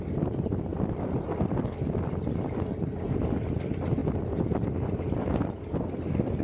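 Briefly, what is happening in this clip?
Antonov An-2's nine-cylinder Shvetsov ASh-62 radial engine idling steadily, its propeller turning.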